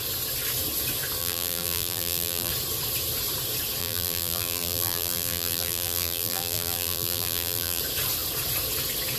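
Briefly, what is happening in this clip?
Kitchen faucet running steadily while hands are washed under it after handling raw poultry.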